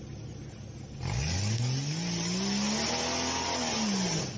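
A 4x4 SUV's engine running low, then revving hard under load as it claws up a steep rock ledge. From about a second in the pitch climbs, holds high, then drops away near the end.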